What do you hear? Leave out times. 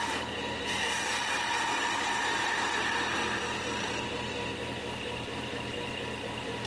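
Wood lathe spinning a thin lacewood spindle while a hand-held turning tool cuts it: a steady scraping hiss of the cut over the lathe motor's hum, broken by many brief pauses as the tool comes off the wood.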